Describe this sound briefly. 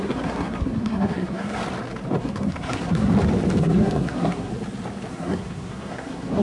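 Rain pattering on a car's roof and windshield while thunder rolls several times in long, deep rumbles.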